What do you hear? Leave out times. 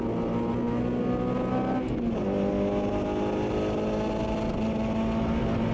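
Honda Civic Type R's 2.0-litre four-cylinder engine, fitted with an aftermarket cold-air intake and exhaust, heard from inside the cabin while being driven hard on track. The revs climb.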